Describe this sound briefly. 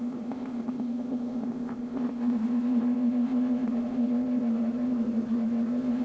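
Motorboat engine running at a constant speed, a steady hum that holds one pitch throughout.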